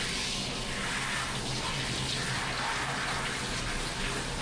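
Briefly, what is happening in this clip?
Handheld shower sprayer running steadily, water spraying over a dog's wet coat and splashing into a bathtub.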